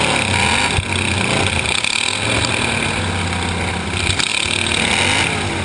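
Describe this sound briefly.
Racing lawn mower engines running hard on a dirt track, revving up and down continuously throughout, with several engines overlapping.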